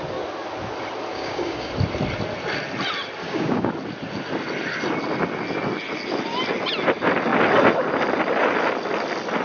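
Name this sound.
dog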